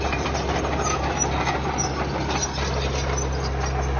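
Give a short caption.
Komatsu D31P bulldozer's diesel engine running steadily under work, with scattered metallic squeaks and clanks of its steel tracks.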